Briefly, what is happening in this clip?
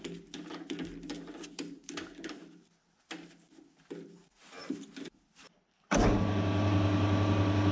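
Small clicks and knocks as an end mill is fitted into a metal lathe's chuck.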